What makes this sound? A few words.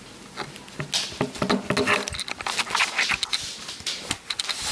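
handling noise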